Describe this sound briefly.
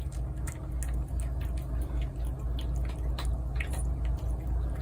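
A cat chewing food from a paper plate: faint scattered clicks and crunches over a steady low rumble.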